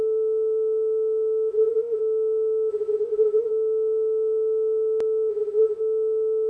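Steady line-up tone from a videotape leader's colour bars, a single pure pitch held at an even level, with a short click about five seconds in and another near the end.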